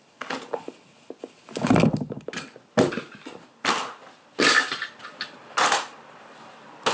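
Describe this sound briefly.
High-heeled shoes stepping among plastic toys on a hard floor: irregular clacks, knocks and crunching clatter as the toys are kicked about and crushed underfoot.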